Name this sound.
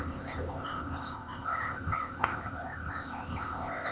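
bird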